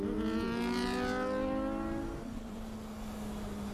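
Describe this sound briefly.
Motorcycle engines under way.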